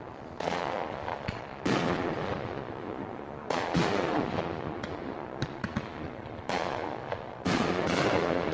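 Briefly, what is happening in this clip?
Aerial firework shells bursting in quick succession: a near-continuous barrage of sharp bangs, each trailing off in a ringing tail.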